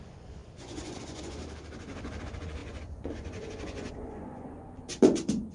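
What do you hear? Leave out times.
Sandpaper rubbed by hand over the primed steel of a Ford F-250 cab in uneven back-and-forth strokes, scuffing the primer and knocking down paint drips.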